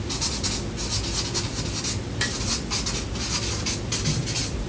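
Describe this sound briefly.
Someone writing by hand: a quiet, irregular run of short scratchy strokes.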